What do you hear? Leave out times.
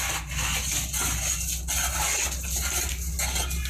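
A thin metal rod clinking and scraping against freshly cast metal pieces in a mould.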